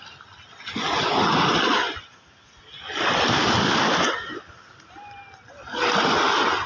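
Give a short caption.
Small sea waves breaking and washing up on the shore.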